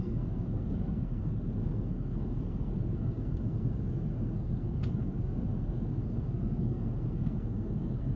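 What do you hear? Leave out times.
Steady low rumble of airliner cabin noise in flight, from the Airbus A330neo's Rolls-Royce Trent 7000 engines and the airflow, heard inside the cabin at a window seat.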